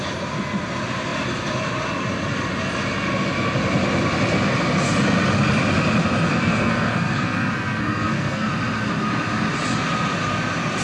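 Heavy diesel bottom-dump haul trucks driving past on an earth fill: steady engine noise with a faint whine above it, getting a little louder around the middle and easing off again.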